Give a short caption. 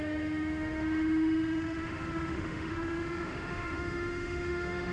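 Sotetsu 8000-series train with a Hitachi IGBT-VVVF inverter, heard from inside the passenger car as the train accelerates: the inverter and traction motors give several tones that rise slowly in pitch.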